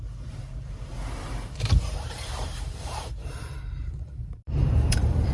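Low steady hum inside a parked car's cabin, with a sharp click about one and a half seconds in. The hum drops out briefly near the end, then comes back louder.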